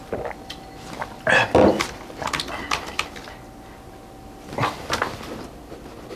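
A few short knocks, clicks and rustles of handling at an office desk, the loudest and fullest about one and a half seconds in and another cluster about four and a half seconds in. A faint steady hum runs under them and stops about four and a half seconds in.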